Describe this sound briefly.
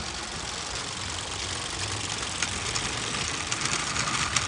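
Small 16 mm scale live-steam tram locomotive running under steam with a short train of wagons.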